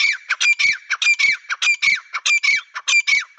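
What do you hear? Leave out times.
Grey francolins calling. A long fast run of sharp, repeated call notes, a brief break.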